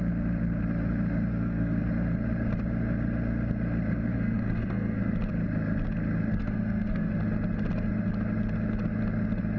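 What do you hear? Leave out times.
BMW G650GS single-cylinder motorcycle engine running steadily at cruising speed, with wind and road noise.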